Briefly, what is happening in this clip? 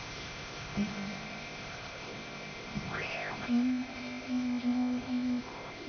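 Flashforge Adventurer 5M Pro 3D printer's stepper motors whining in pitched tones as the axes move.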